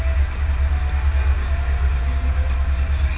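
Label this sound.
truck horn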